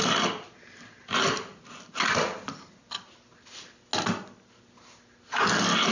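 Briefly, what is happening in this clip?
A hand tool scraping along a wooden rail in about a dozen short, uneven strokes, each a brief rasp with quiet gaps between.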